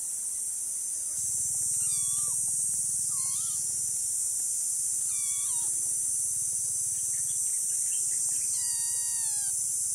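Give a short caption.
A steady high-pitched insect drone, crickets or cicadas, runs throughout.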